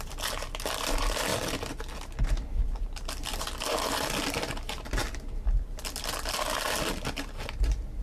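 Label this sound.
foil wrapper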